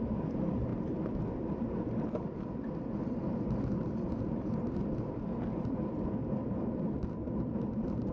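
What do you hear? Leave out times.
Steady rush of wind on the microphone of a camera carried on a racing bicycle at speed, with tyre and road noise underneath and a faint steady whine.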